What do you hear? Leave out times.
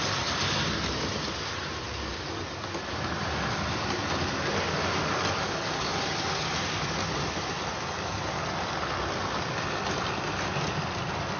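00 gauge model trains running around a layout: a steady whirr of their electric motors with the rumble of metal wheels on the track.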